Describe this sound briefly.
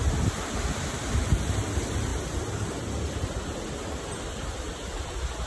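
Steady rushing hiss outdoors.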